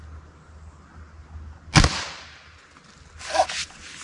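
A single shot from a Hatsan Mod 130 QE .30-calibre break-barrel air rifle fitted with a suppressor, about two seconds in: one sharp crack with a short fading tail. Near the end, a brief rustle as the rifle is handled.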